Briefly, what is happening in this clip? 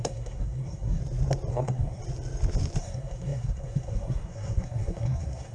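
Bicycle rattling and jolting over a rough dirt trail, heard from a handlebar-mounted camera.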